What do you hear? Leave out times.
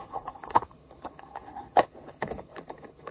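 Hard plastic toy parts of a Mighty Fleet Titans toy garbage truck clicking and clattering as its grabber arm is worked by hand and knocks against a small plastic garbage can.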